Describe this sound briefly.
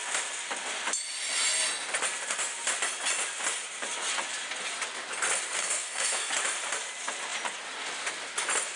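Open-top hopper cars of a CSX freight train rolling past: a steady clatter of steel wheels clacking over the rail joints, with brief high-pitched wheel squeals several times.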